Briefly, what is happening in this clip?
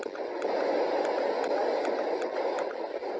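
CB radio speaker hissing with band static.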